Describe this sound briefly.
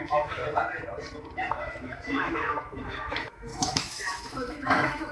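Indistinct voices talking.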